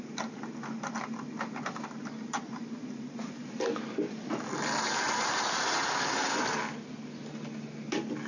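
OO-gauge model railway diesel locomotive running on track, its small electric motor whirring loudest as it passes close by about halfway through and again near the end, with light clicks from the wheels over rail joints earlier on and a steady low hum beneath.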